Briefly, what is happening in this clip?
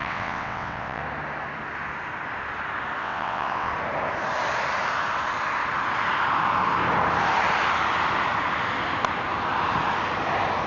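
Jet airliner engines heard across an airfield.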